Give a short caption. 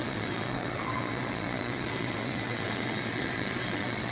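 Model railroad freight train running along the layout track.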